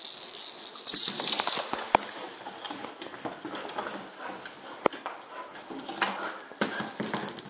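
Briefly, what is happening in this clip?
A kelpie playing with a small ball on a hardwood floor: the ball rattles and rolls across the boards amid scuffling claws and paws.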